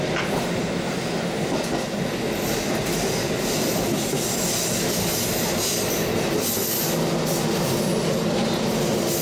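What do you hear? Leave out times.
Inside a KiHa 40-series diesel railcar running through curves: steady engine and wheel-on-rail rumble.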